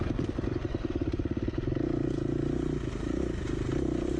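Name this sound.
dirt bike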